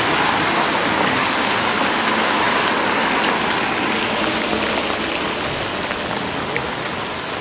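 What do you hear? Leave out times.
Steady rain with traffic on a wet street.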